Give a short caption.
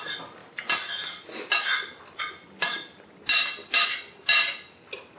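Metal spoon scraping and clinking against a glazed ceramic plate as rice is scooped up.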